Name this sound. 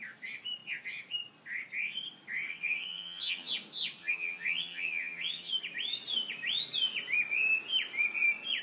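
hwamei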